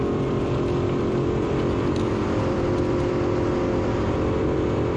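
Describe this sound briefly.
Diesel engine of heavy land-clearing equipment running steadily at a constant working speed, with a few faint knocks now and then.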